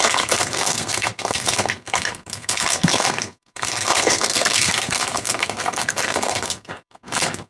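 Shiny plastic chocolate-bar wrapper crinkling and tearing as it is pulled open by hand, in two long stretches of crackling with a short pause between, then a few brief rustles near the end.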